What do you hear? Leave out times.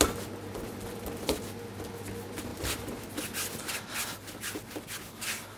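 Hands rolling and patting strands of brioche dough on a wooden worktop: soft rubbing and scattered light taps, with a steady faint hum behind.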